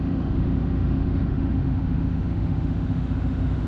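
Volvo FMX truck's diesel engine running steadily, a constant low hum.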